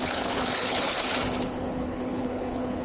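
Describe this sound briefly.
Steel tire chain, a partly tack-welded ladder of galvanized links, rattling and clinking as it is dragged off a steel welding table, in two bouts with a short lull between them, over a steady low hum.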